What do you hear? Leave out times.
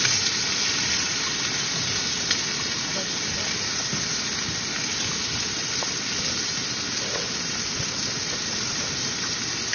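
Food sizzling and frying in a hot pan: a steady hiss with scattered small crackles and occasional louder pops.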